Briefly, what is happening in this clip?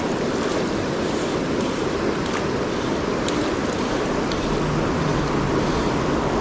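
Fast river current rushing steadily past, a loud even wash of water.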